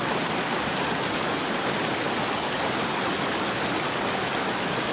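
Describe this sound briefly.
Shallow mountain river rushing over rocky riffles, a steady even rush of water.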